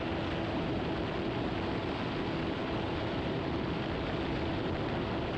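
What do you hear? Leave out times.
A vehicle running at a steady speed: an even engine drone holding one pitch under a constant rush of road and wind noise.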